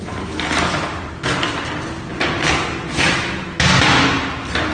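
A sheet of paper handled and crackling in short sharp bursts, then a hand slapping against it with a loud thud about four seconds in, followed by a few lighter taps.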